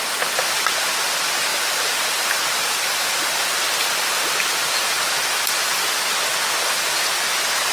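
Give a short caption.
Steady rushing of running stream water, its level shifting a couple of times.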